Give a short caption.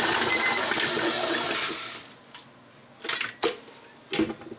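KitchenAid stand mixers running steadily as they mix pink bagel dough in steel bowls.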